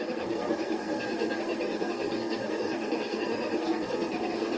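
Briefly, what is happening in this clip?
Steady running noise inside a locomotive cab: an even hum with a constant low tone, no knocks or sudden changes.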